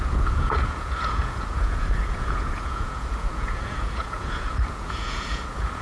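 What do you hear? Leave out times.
Kayak paddle dipping and splashing quietly in calm river water from an inflatable kayak, over a low rumble of wind on the microphone.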